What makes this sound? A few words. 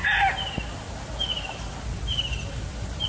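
rooster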